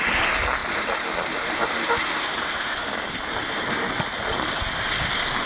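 Wind rushing and buffeting over a phone's microphone while skiing downhill, over a steady hiss of skis sliding on packed snow.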